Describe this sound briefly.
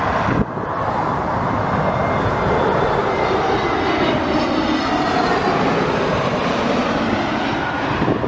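Jet engine noise of an Airbus A320neo airliner on final approach, a loud steady roar that swells and sweeps as the aircraft passes low overhead.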